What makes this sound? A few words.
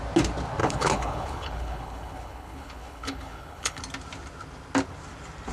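plastic hose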